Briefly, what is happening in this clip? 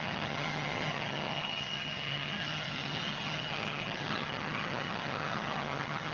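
F-35B's F135 jet engine and shaft-driven lift fan running at hover power as the jet hovers in short-takeoff/vertical-landing mode, a loud, steady jet noise.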